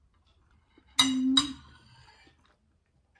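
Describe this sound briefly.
Metal spoon set down on a ceramic plate.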